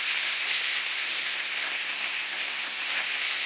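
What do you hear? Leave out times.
Hail coming down steadily, ice pellets pouring off a roof edge where a gutter clogged with hail overflows: a steady, even hiss.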